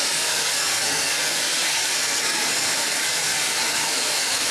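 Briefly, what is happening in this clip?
Hand-held gas-oxygen glassworking torch burning with a steady hiss.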